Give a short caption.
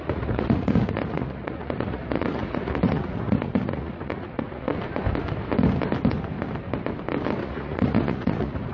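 Fireworks display: aerial shells bursting one after another in a dense, uneven string of bangs that never lets up.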